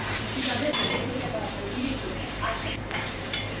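Metal spatulas clinking and scraping on the steel cold plate of a rolled ice cream counter, with one sharp ringing clink about a second in and lighter clicks near the end.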